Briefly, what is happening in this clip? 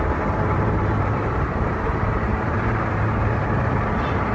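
Waste-processing machine running steadily, a constant low hum under a rush of mechanical noise.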